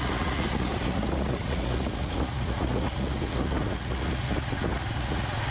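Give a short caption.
A motorcycle riding along with its engine running steadily under loud wind rush on the microphone.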